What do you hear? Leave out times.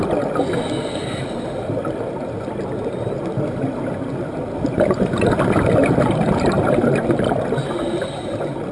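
Scuba diver breathing through a regulator underwater.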